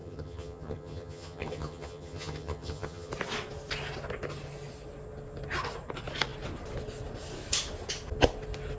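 Sheets of a paper sticker book being turned by hand: soft, faint paper rustles and light flicks, with one sharp tap about eight seconds in.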